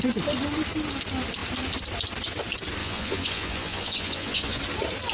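Chicken pakoras deep-frying in hot oil in an aluminium kadai: a steady sizzle with many small crackles and pops.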